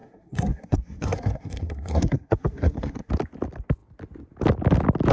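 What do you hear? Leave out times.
Handling noise from a handheld phone being jostled and rubbed as its holder walks.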